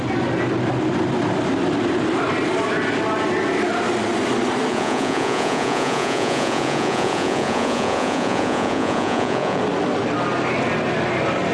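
A pack of IMCA modified dirt-track race cars running together, their engines a loud, steady, unbroken drone that steps up in loudness about half a second in.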